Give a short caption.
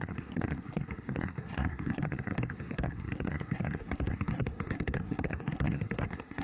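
Footfalls of a person jogging on a treadmill belt.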